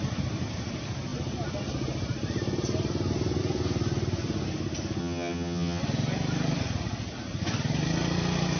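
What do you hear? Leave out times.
A motor vehicle engine running nearby, its pitch rising and falling slowly a few times.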